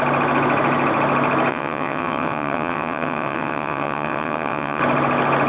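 Homemade magnet pulse motor running steadily: the heavy magnet-fitted disc spins between two coils whose contact breakers switch them rapidly, giving an even hum with a fast, fine chatter.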